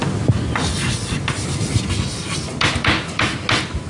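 Chalk writing on a blackboard: faint scratches and ticks, then a quick run of five sharp chalk taps about three seconds in.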